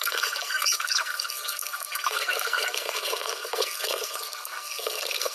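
A pumpkin scoop scraping the wet pulp and seeds from inside a hollowed pumpkin: irregular, wet scraping strokes, with a sharp click about three and a half seconds in.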